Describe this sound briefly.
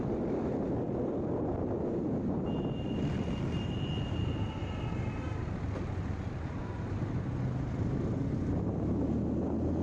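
Wind buffeting the microphone over the steady engine and road noise of a motorcycle riding through city traffic.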